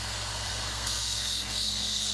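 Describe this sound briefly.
Benchtop belt sander running steadily, with a rasping hiss each time the edge of a cedar picket is pressed to the belt.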